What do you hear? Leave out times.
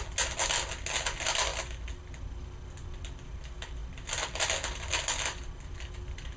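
Plastic 3x3 Rubik's cube being turned during a blindfolded solve.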